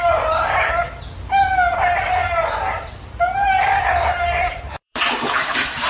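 A dog hanging by its jaws from a rope swing, giving three drawn-out, pitched calls, each under a second long and spaced a second and a half to two seconds apart. About five seconds in, after a brief gap, a dog lapping and splashing water in a toilet bowl.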